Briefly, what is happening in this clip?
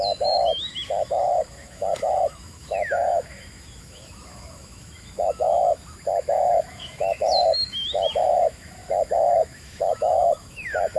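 Spotted dove cooing.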